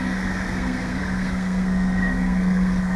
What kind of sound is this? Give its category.
Soundscapes > Nature